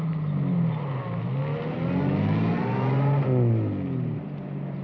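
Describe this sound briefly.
Car engine starting.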